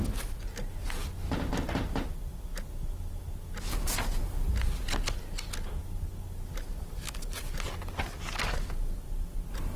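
Scattered light clicks and taps of small objects being handled, irregularly spaced, over a steady low hum.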